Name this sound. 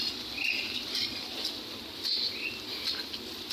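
bird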